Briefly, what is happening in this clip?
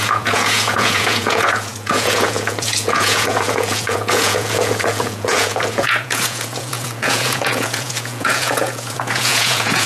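Fresh mustard greens and cut vegetables being tossed and squeezed by hand with chili powder seasoning in a large plastic basin: a continuous irregular rustling, squishing and crunching of the leaves and stalks, with light knocks against the basin.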